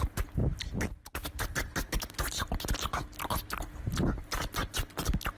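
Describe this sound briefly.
Small dog jumping again and again against a wooden door.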